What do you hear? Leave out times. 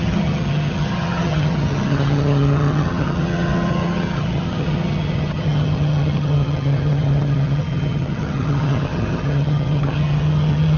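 Yamaha MT-07 parallel-twin engine through an Akrapovic exhaust, heard from the rider's seat inside a road tunnel. It rises in pitch several times as the bike accelerates and shifts up, with steadier cruising stretches between.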